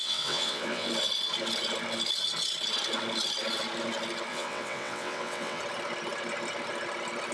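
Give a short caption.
Wood lathe spinning a gamari-wood blank.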